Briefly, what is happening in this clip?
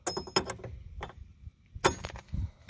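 Hammer striking steel tooling on a stuck inner wheel-bearing race on a BMW E30 front spindle, driving the race off.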